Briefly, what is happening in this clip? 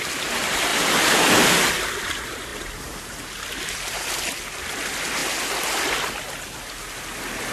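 Surf: waves breaking and washing up a shore in slow swells.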